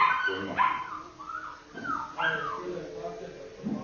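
Several high, wavering animal calls in quick succession, each rising and falling in pitch, the loudest just after the start.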